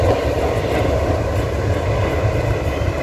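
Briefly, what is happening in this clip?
Distant passing train, a steady rumble, mixed with low fluttering wind noise on the microphone.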